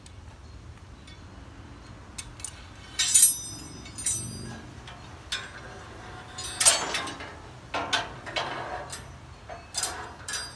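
Metal hanging hooks and a metal crossbar clinking and clanking against the uprights of an outdoor cooking rig as they are handled and fitted into place: irregular sharp clinks with short metallic rings, the loudest about three and six and a half seconds in.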